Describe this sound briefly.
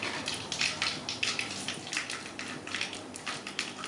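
Seeds crackling and spluttering in hot oil in an aluminium kadai, a tadka being tempered.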